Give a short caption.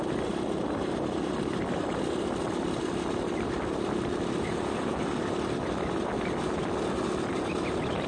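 Steady engine drone and road and wind rush of a vehicle travelling at highway speed.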